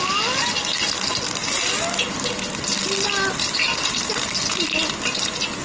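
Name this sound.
frying butter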